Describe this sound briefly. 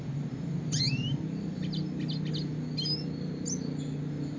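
Male red siskin (Spinus cucullatus) singing.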